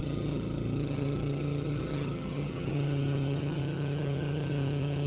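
Kawasaki Ninja 250R parallel-twin engine running steadily at low, even revs as the bike is ridden slowly along a dirt track.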